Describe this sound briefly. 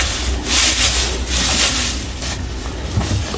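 Dry hay rustling and crackling as an armful is gathered and carried.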